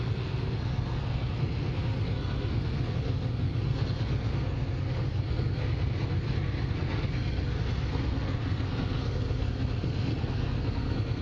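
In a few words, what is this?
diesel locomotive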